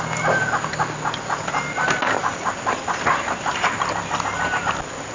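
Hands handling sticky jackfruit sections on a banana leaf: small crackles and clicks throughout, with one sharp click a little over one and a half seconds in. Faint short bird calls sound in the background.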